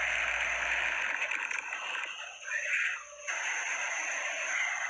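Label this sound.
crowd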